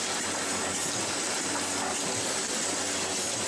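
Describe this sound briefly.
Automatic cartoning machine running, feeding condom sachets along its conveyor and into cartons: a steady mechanical din with a faint high whine.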